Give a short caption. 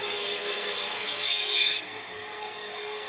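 Table saw ripping a wide hardwood board: a steady blade hum with the loud hiss of the cut over it. The cutting noise drops away briefly several times while the blade keeps running.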